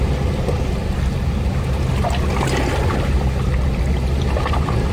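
Steady rush and low rumble of a fast-flowing river, with a few faint ticks over it.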